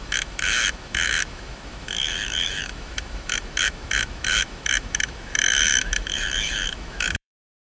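Fly reel's ratchet buzzing in repeated bursts of varying length while a hooked salmon is played on the rod, over the low rush of the river. The sound cuts out completely near the end.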